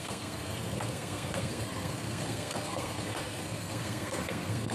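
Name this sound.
ticking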